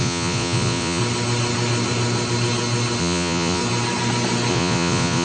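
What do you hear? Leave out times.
A steady, unchanging hum with faint high tones above it.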